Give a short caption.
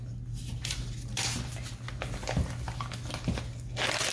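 Plastic crinkling and rustling as it is handled.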